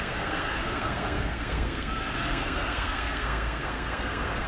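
City street traffic noise with a low engine rumble that swells in the middle.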